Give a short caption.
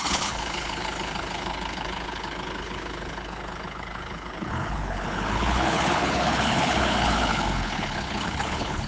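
Mahindra Bolero 4x4 pickup's diesel engine pulling a heavy load over a rocky off-road track.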